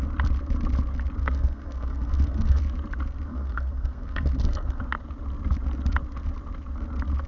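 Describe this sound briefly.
Mountain bike riding over a rough dirt singletrack, heard through a bike-mounted action camera: a steady low rumble of wind and vibration on the microphone, with frequent rattles and clicks as the bike goes over bumps.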